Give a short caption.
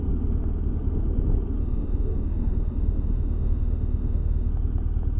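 Motorcycle riding along at road speed, its engine's steady low rumble under wind noise on the bike-mounted microphone.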